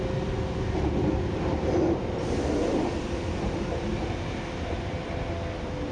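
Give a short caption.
Tokyu 8500 series electric train running, heard from inside the car over the air compressor: rumble of wheels on track under a steady hum from the Hitachi traction motors, with a few held tones that fade in and out.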